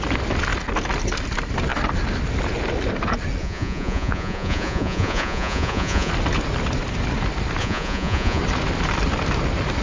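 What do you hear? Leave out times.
Wind buffeting the microphone of a mountain bike descending fast, over the steady rumble of knobbly tyres on a rocky dirt trail, with a constant run of small knocks and rattles from the bike over rocks and bumps.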